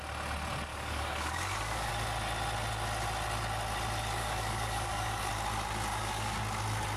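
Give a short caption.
Four-cylinder 5.0-litre Ford diesel engine of a 1998 Ford New Holland 6640SL tractor running steadily while the tractor drives.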